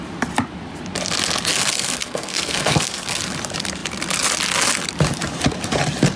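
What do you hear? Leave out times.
Plastic packaging crinkling in several bursts, with sharp single clicks as plastic wire spools are handled and stacked on a table.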